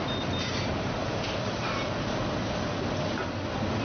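Busy indoor wet-market din: a loud, steady rushing noise with a faint hum under it, and several scattered knocks and clatters.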